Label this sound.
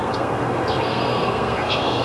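bird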